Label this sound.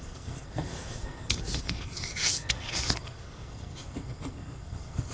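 ruler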